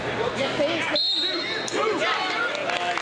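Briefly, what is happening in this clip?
Coaches and spectators shouting over a wrestling bout in a gym, with dull thuds of the wrestlers on the mat.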